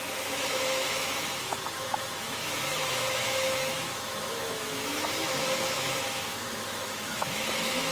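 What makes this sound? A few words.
machine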